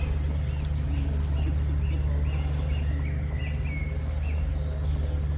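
A small bird chirping: a run of short, repeated chirps, about two to three a second, that fade out past the middle. Under it is a steady low outdoor rumble.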